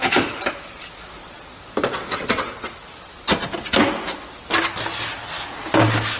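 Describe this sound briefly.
Hands fitting plastic radiator and air-intake parts under a truck's hood: scattered knocks, clicks and rubbing of plastic parts being pushed and seated.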